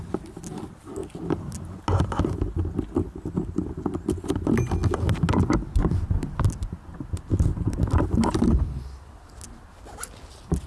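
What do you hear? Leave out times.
Footsteps and rustling on grass close to the microphone as a person and a small dog walk past.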